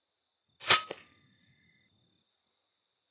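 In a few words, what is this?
air rifle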